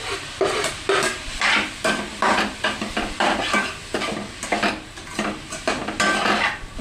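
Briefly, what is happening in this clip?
Grated coconut being stirred and fried in a little ghee in a steel kadai.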